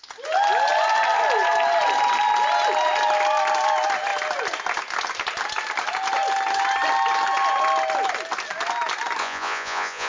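Studio audience applauding, with whoops and cheers over the clapping. It starts about half a second in, is loudest in the first few seconds and thins out near the end.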